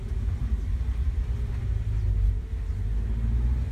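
A car driving along a rough road, heard from inside the cabin: a steady low rumble of engine and road noise.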